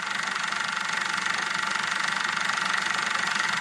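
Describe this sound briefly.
Super 8 film mechanism running steadily: a motor whir with a fast, even mechanical clatter of film being pulled through.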